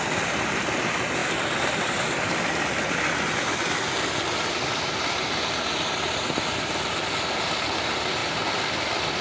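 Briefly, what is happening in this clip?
Steady loud rush of a thick jet of pumped well water pouring from an outlet pipe and splashing into a water channel.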